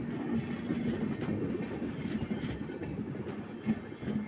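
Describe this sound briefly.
Express passenger train coaches rolling past slowly: a steady rumble of wheels on the rails, broken by irregular clicks and clatter.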